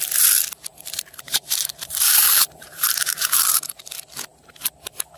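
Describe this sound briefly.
Small plastic slime containers being handled and opened, giving sharp plastic clicks and short crackling bursts as small beads spill out into the slime.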